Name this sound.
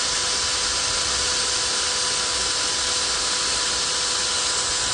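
electric drill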